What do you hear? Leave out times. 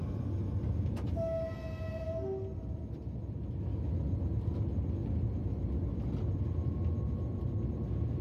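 Passenger train running along the track, heard from on board: a steady, even running noise.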